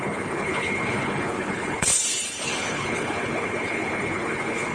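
Steady drone of heat-treatment shop machinery with a constant high whine. About two seconds in, a sudden sharp burst with a hiss that fades within a second.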